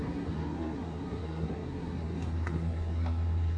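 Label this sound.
airliner cabin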